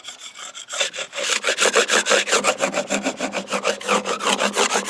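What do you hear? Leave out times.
Steel chisel scraping in quick repeated strokes across the gel coat of a fibreglass boat hull, opening tiny osmosis blisters.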